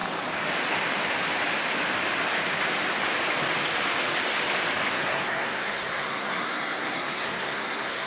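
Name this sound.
waterfall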